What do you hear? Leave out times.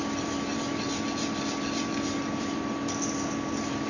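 Wire whisk beating canelé batter in a stainless steel bowl.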